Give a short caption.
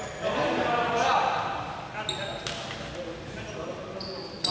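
A basketball dribbled and bouncing on a hardwood court, with sneakers squeaking and players calling out, all echoing in a large, nearly empty arena.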